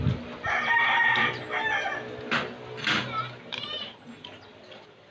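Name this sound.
rooster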